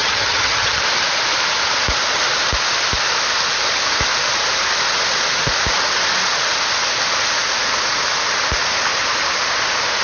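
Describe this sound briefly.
Shallow stream rippling over a pebble bed: a steady rushing hiss of water.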